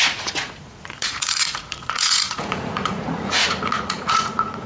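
Hand socket ratchet clicking in several short bursts as it backs out a bolt at the timing-belt tensioner of a Subaru EJ25 engine.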